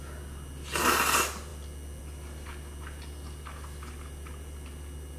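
A loud slurp of ramyun noodles, lasting about half a second, comes a little over half a second in. Soft chewing follows, with a few faint mouth clicks.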